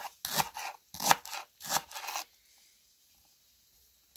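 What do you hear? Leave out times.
Kitchen knife chopping green onions on a wooden cutting board.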